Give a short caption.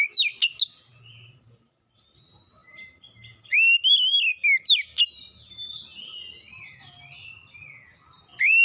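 Oriental magpie-robin singing.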